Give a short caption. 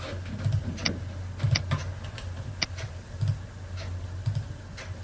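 Computer mouse and keyboard clicks: a dozen or more single sharp clicks at irregular intervals as a web form is filled in.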